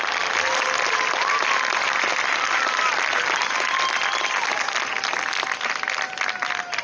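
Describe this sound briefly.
Crowd applauding and cheering.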